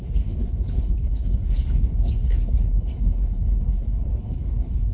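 Water poured from a cup into a slow cooker, splashing and trickling onto the pot roast and vegetables for about the first three seconds, over a steady low rumble.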